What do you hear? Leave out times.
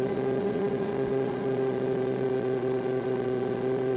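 Steady hum on a light aircraft's intercom audio feed: one even pitch with several overtones, holding level throughout.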